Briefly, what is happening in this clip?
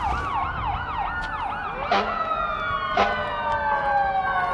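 Several fire truck and police car sirens sound at once, out of step: slow wails rising and falling, fast yelping warbles, and a low siren tone sinking slowly throughout.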